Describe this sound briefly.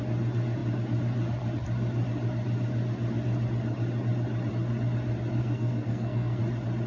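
Steady low mechanical hum with a light hiss, unchanging throughout.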